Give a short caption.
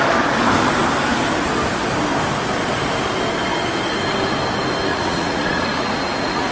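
Yui Rail 1000-series monorail train pulling into an elevated station, with a steady running rumble and thin, high inverter (VVVF) whine tones.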